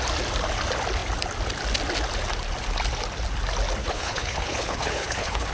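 Calm sea water lapping and washing gently against shoreline rocks: a steady soft wash with small scattered ticks and splashes, over a low rumble.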